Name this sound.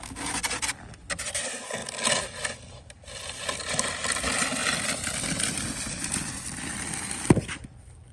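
snow shovel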